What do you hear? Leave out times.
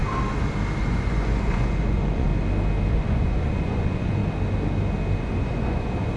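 Steady hum and whir of a Singapore MRT Circle Line train standing at an underground platform with its doors open, its air-conditioning and electrical equipment running, with a thin high whine throughout.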